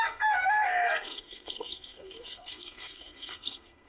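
A rooster crowing once, a call about a second and a half long, followed by a couple of seconds of scratchy scraping as small fish are rubbed against a stone to clean them.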